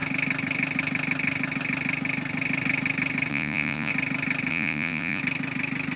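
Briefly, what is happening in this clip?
Toyota 3L 2.8-litre four-cylinder diesel engine idling steadily.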